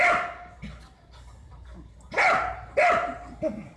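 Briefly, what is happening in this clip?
Dog barking repeatedly at a cornered mongoose, in two runs of loud barks with a short pause between. Two short hissing, rasping sounds come before the barking starts.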